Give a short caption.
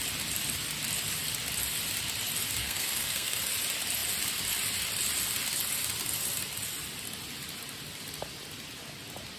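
N gauge model train running along the layout track.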